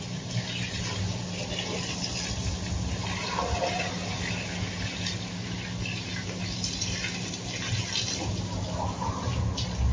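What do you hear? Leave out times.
Garden hose spraying a stream of water onto plants and soil, a steady hiss.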